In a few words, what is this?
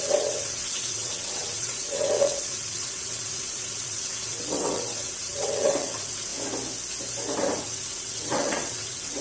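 baby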